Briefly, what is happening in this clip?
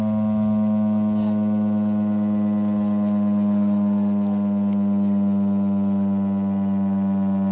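STH-10 six-horn siren sounding a steady low tone with many overtones, its pitch sinking slowly and evenly while the loudness holds.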